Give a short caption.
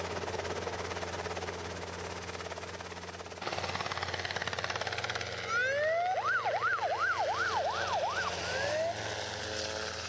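Helicopter running steadily overhead, a loud, even drone.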